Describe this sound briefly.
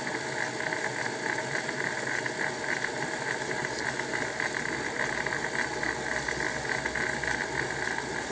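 Bachmann OO gauge Class 4575 Prairie tank model's motor and gear drive whirring steadily as the locomotive runs on rolling-road rollers.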